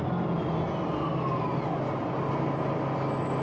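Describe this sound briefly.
Bus engine and drivetrain running, heard from inside the passenger cabin: a steady low engine hum with road rumble, and a faint whine that falls in pitch as the bus slows toward a stop.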